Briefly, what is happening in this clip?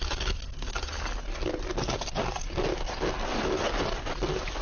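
Finely crushed ice being chewed, close-miked: a loud, dense, continuous crunching and crackling with no pauses.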